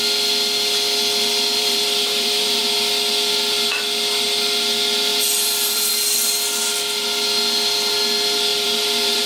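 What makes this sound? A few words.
table saw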